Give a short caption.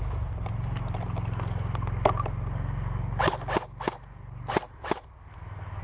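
Footsteps and brush rustling as someone moves quickly through dense woodland undergrowth, with a handful of sharp cracks.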